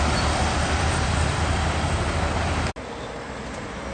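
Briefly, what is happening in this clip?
Road traffic dominated by heavy diesel trucks: a steady low engine rumble with tyre noise as container and box trucks pass.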